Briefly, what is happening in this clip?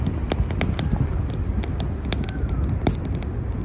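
Small campfire of dry twigs and pine needles crackling, with sharp, irregular snaps and pops scattered throughout.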